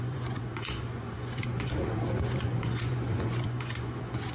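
Pokémon trading cards being flipped through by hand one at a time: irregular soft snaps and slides of card stock over a steady low hum.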